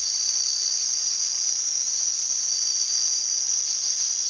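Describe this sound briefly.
Dense chorus of jungle insects trilling steadily at a high pitch.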